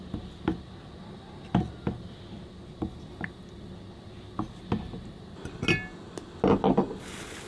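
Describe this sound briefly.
Light clinks and taps of kitchenware: a wooden spoon stirring applesauce in a ceramic bowl, and dried chamomile flowers handled between a metal tin and a glass teapot.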